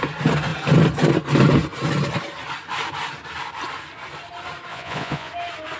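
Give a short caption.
Dishwashing scouring pad scrubbing the wet inside wall of a plastic bucket, repeated back-and-forth strokes rubbing sticky residue off the plastic.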